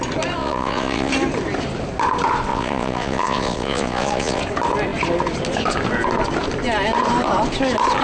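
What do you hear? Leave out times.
Murmur of voices talking, with scattered sharp pops of pickleball paddles hitting plastic balls on neighbouring courts.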